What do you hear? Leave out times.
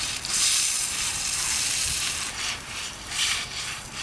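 Water hissing on a hot iron griddle while a stick broom scrubs across the wet surface.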